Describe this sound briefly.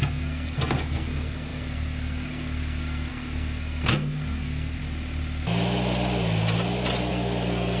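Ford 555 backhoe's engine running while digging, its pitch shifting as it works.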